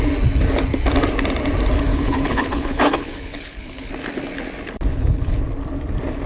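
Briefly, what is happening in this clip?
Cross-country mountain bike ridden over a dirt trail: continuous tyre noise with the bike's chain and frame rattling and sharp knocks over bumps, under a steady low hum.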